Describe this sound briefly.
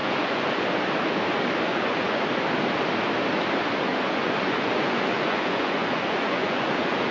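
Ocean surf washing on a beach: a steady, even rush of water with no single wave standing out.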